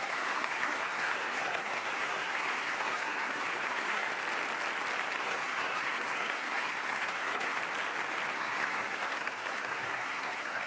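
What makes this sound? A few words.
applause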